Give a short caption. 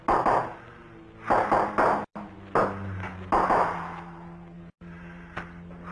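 A code tapped out as sharp, ringing metallic pings in quick groups of one, two and three strikes, over a steady low hum.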